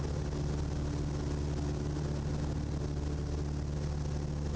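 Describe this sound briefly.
Citabria light plane's piston engine and propeller droning steadily in flight, heard from inside the cockpit.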